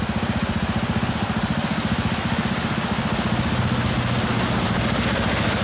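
Yamaha XT250's single-cylinder four-stroke engine running as the bike rides through a shallow river crossing, with water splashing and spraying off the wheels; the engine's rapid pulse grows steadily louder as the bike approaches.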